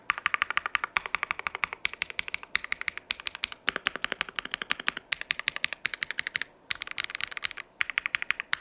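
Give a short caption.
Mechanical keyboard typing on KTT Chalk switches, lightly lubed with Tribosys 3203, in an Akko ACR Pro board. The keystrokes give the muted, matt "chalky pops" sound, in fast bursts of typing broken by short pauses.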